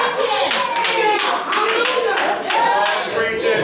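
Hand clapping in a church congregation, sharp claps at about three a second for a couple of seconds, with voices calling out over them.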